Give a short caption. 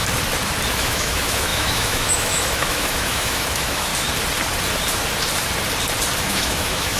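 Steady rain falling, with scattered individual drops ticking.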